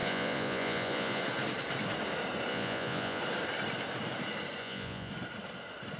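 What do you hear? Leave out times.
NJ Transit passenger train of Comet cars, hauled by a Bombardier ALP-45DP, rolling past close by with steady wheel-and-rail noise and repeated clicks.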